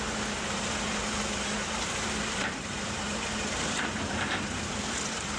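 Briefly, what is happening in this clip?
Ferry engine idling with a steady, unchanging hum over a wash of mechanical noise.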